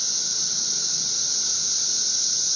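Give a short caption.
Chorus of periodical cicadas: a steady, unbroken high-pitched drone of many insects singing together, without pause or change.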